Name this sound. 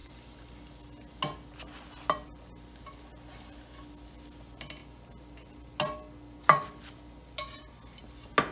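spatula on pan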